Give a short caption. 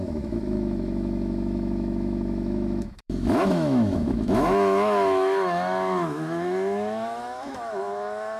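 Small motorcycle engine revving again and again, its pitch rising and falling with each blip of the throttle.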